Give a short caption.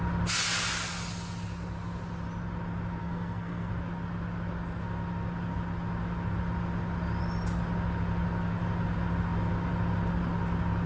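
Steady machinery drone while a hopper bottom trailer empties through its open gate into a grain unloading pit.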